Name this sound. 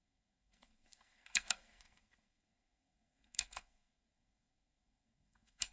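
clicks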